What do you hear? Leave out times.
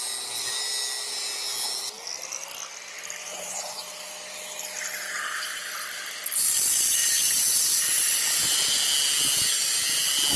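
An electric power tool cuts into steel from an old bed frame.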